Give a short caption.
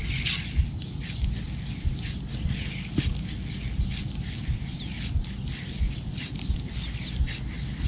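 Outdoor ambience: a steady low wind rumble on the microphone, with scattered short bird calls over it.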